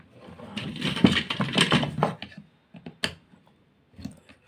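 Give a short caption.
Metal screwdriver scraping and clicking against the plastic brush-holder housing of a vacuum cleaner motor as the housing is pried apart.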